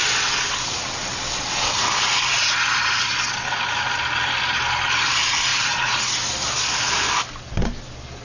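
Pressurised water spray nozzle hissing steadily as its jet washes out the gutted belly cavity of a large yellowtail, then cutting off suddenly near the end. A single thump follows just after.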